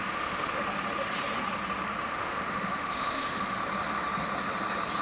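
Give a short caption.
Log truck's diesel engine running in a steady drone as the loaded truck crawls through a muddy water crossing.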